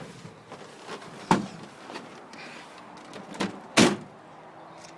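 The Santana PS10's diesel engine dies away as it is switched off, then a couple of clicks and knocks as the cab door is opened. About three and a half seconds in, the door is slammed shut, the loudest sound here.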